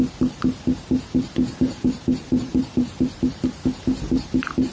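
Faber-Castell Polychromos colour pencil shading on hot-press watercolour paper: faint, short, even scratching strokes, about four to five a second, as layers of dark shadow are built up.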